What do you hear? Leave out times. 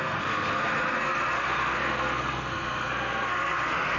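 Diesel engine of an International WorkStar 7300 digger derrick truck running while the hydraulic boom is raised and extended; the engine note wavers in pitch under the hydraulic load.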